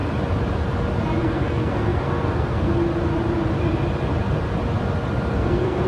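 Steady hum and rushing air noise of an E7/W7 series Hokuriku Shinkansen train at the platform, with no rise in pitch or level.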